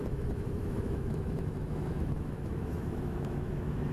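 Honda Gold Wing flat-six motorcycle cruising at a steady highway speed: an even engine hum under wind and road noise, with no change in pace.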